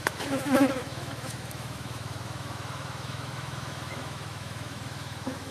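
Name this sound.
insect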